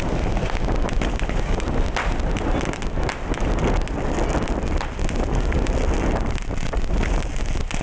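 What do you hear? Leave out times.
Fireworks going off.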